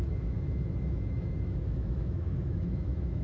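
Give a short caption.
Embraer E190's GE CF34 turbofan engines spooling up to takeoff thrust, heard from inside the cabin.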